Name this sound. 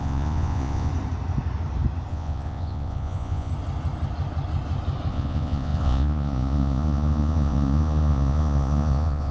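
diesel locomotive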